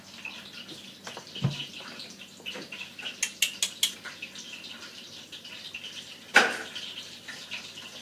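A few light clicks and knocks over faint room noise: a quick run of four sharp clicks about three and a half seconds in, then one louder knock about six and a half seconds in.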